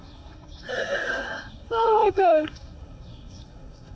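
A woman squealing and laughing in delight: one held high note about a second in, then two quick cries that fall in pitch.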